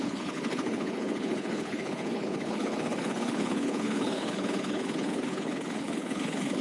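Engine of the vehicle being ridden in, running steadily along the road with a rapid, even pulsing.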